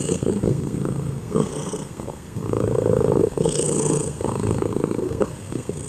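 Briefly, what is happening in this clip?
A cat purring.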